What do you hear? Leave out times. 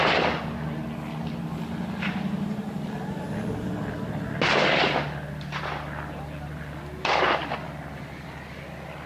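Gunfire from a shooting range: about a dozen sharp shots at irregular intervals, each with a short echoing tail, some coming in quick pairs.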